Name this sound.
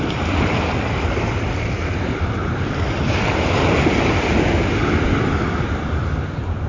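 ocean waves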